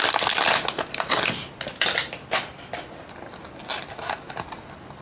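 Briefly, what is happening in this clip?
Foil blind-bag packet crinkling in the hands as it is handled and torn open, in about four long bouts of crinkling with short pauses between.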